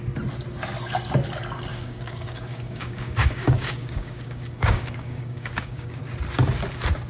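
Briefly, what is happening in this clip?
Chef's knife cutting through a head of green cabbage on a plastic cutting board: irregular crunches of the blade through the leaves and sharp knocks of the knife on the board.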